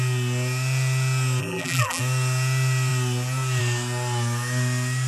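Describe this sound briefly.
Random orbital sander running while sanding body filler on a van's rocker panel, a steady motor hum.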